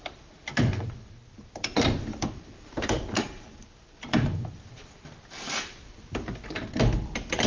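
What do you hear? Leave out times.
K-35 streetcar controller being worked by hand, its handle clicking and clunking from notch to notch.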